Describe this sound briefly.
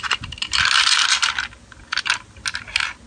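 Clicks and scrapes of a polymer 9 mm Glock drum magazine and a plastic tray of cartridges being handled and set down on paper. The clicks come scattered.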